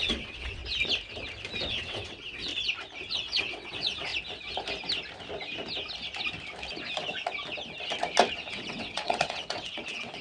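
A flock of young chicks peeping continuously, many short high peeps overlapping. A single sharp tap about two-thirds of the way through.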